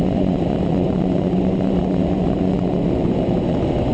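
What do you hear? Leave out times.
Honda VFR Interceptor's V4 engine running at a steady cruise, heard through a helmet-mounted camera with wind rush.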